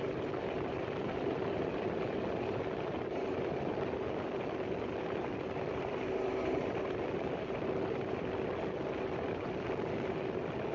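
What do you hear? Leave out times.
Personal watercraft engine running at a steady cruising speed: an even drone with a constant hum, over the rush of the hull moving through water.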